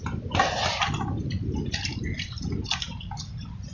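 Hands mixing and scooping pakhala (rice soaked in water) in steel bowls: soft wet squelching and dripping with scattered light clicks against the metal.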